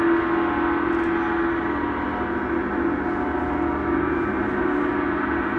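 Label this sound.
gong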